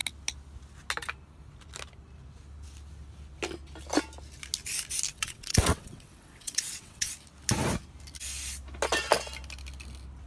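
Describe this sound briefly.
Aerosol spray paint cans hissing in many short bursts, with scraping and several sharp knocks and clinks from the painting work.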